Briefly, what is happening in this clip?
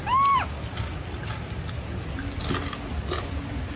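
Monkeys squabbling over a banana.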